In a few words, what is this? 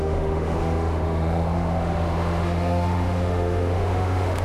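motorcycle exhaust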